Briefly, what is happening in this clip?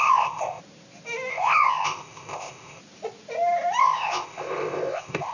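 A two-month-old baby's fussy, high-pitched cries and squeals: about five short rising-and-falling calls with pauses between them.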